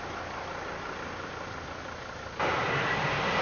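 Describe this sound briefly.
Airliner engines passing close: a broad engine noise with a high whine that slides in pitch.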